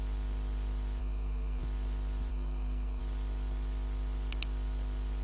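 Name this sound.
computer mouse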